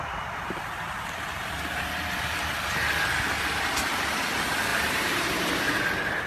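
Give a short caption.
A road vehicle running.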